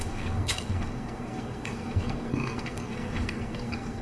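A person chewing food with the mouth closed, with soft wet clicks. Near the end, fingers pick through food in a glass dish.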